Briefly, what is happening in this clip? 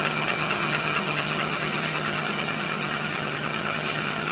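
Automatic napkin tissue folding machine (XY-OQ-7000A) running steadily: a dense, continuous mechanical din with a faint high whine.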